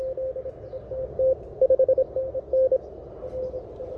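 Morse code (CW) signal on the 20-metre amateur band coming from a Malahit DSP2 receiver's speaker: a single tone keyed on and off in dots and dashes over steady band hiss. The signal grows fainter for the last second or so.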